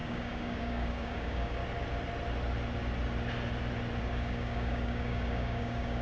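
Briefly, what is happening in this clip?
Steady hum of a powered-on Haas EC-630 horizontal machining center standing idle, with a few sharp clicks and knocks.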